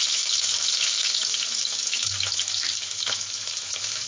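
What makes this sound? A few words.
frying oil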